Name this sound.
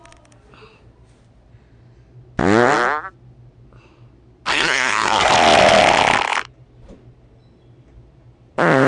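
fart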